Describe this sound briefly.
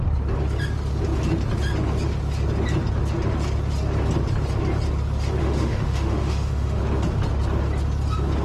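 Tractor engine running steadily while working a hay baler.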